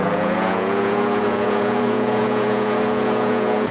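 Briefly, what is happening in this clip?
Powered parachute's engine and propeller run up to full throttle for a static RPM check while the prop pitch is being set, reading about 6,300 rpm.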